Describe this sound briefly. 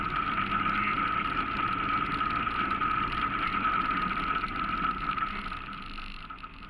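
ATV engine running while riding along a rough trail.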